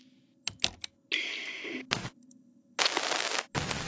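Short percussion click samples auditioned one after another from a sample browser: a few sharp clicks, a hissy hit of under a second, then two more short noisy hits near the end. They are candidate click layers for the attack of a bass.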